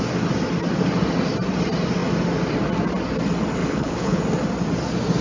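CNC laser cutter running as it cuts black ABS plastic sheet: a steady machine hum and hiss.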